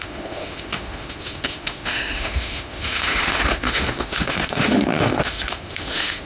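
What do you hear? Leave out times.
A sheet of lined notebook paper being folded and creased by hand, rustling and crackling in irregular bursts of short crinkles.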